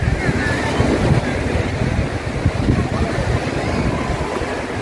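Wind buffeting the microphone over a steady wash of surf, with faint chatter from a beach crowd.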